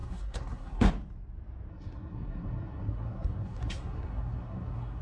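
A pickup truck's rear door shut with a single solid thud about half a second in, then a lighter click about three and a half seconds in, over a steady low rumble.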